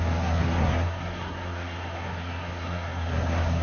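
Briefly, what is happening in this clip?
Mahindra 265 DI tractor's three-cylinder diesel engine running under load as it pulls a rotavator in low first gear.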